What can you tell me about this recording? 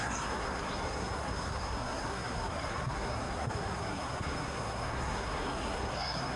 Soundscapes > Nature
Urban Ambience Recording in collab with Narcís Monturiol Institute, Barcelona, March 2025. Using a Zoom H-1 Recorder.
Tudo, Bird